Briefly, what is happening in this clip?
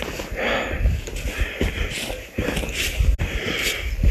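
Footsteps of a hiker walking through grass and turf on a mountain slope: a run of soft, irregular steps with low rumble on the phone's microphone.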